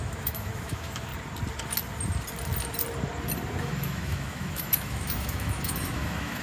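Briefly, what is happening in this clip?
Metal chains on an elephant's legs clinking and jangling irregularly as it walks.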